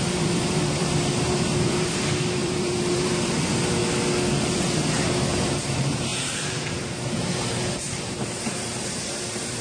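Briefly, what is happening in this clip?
Steady machinery noise of a blow-molding production line: a constant hum under a wash of hiss, with brief bursts of hissing now and then.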